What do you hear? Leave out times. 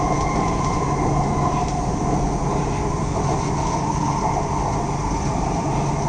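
Chennai Metro train running between stations, heard from inside the carriage: a steady rolling noise with a constant low hum.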